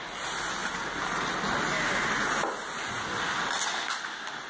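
Ice hockey play: skate blades scraping and carving on the ice in a swelling rush, broken by sharp clacks of sticks on the puck and on each other. The loudest clack comes about two and a half seconds in, with two more later.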